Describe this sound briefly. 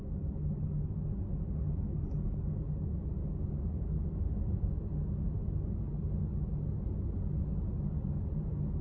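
Steady low rumble of engine and road noise inside a moving car's cabin, with a constant low hum.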